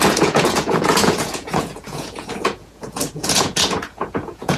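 Clear plastic packaging wrap crinkling and crackling as it is handled. A quick run of irregular crackles in the first two seconds thins out to scattered ones.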